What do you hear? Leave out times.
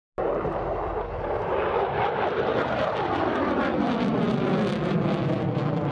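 Briefly an AH-64 Apache helicopter's rotor thudding.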